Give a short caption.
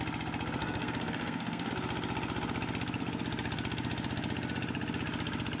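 A two-wheel hand tractor's single-cylinder diesel engine running steadily as the tractor ploughs a flooded rice paddy.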